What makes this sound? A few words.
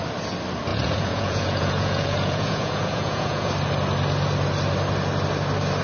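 forklift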